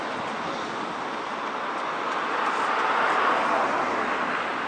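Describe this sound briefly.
Road traffic passing close by, vehicles going by one after another in rising and fading swells.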